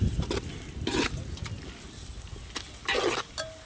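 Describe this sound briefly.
Metal ladle stirring and scraping raw mutton pieces into a sizzling onion-tomato masala in a large metal pot.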